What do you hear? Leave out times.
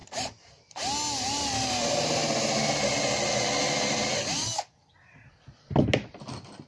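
Cordless drill running with a countersink bit cutting into softwood timber: two short bursts.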